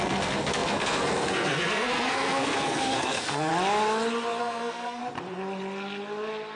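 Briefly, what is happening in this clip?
A race car accelerating hard through the gears.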